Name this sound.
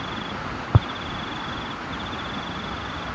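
cricket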